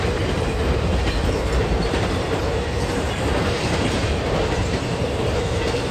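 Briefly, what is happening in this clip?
Intermodal freight train cars carrying trailers and containers rolling steadily past close by, their steel wheels running on the rails. A steady mid-pitched tone sits under the wheel noise.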